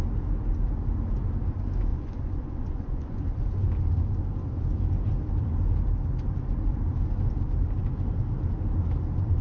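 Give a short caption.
Steady low road and tyre rumble heard inside the cabin of a moving Toyota Crown Athlete hybrid, with a few short knocks.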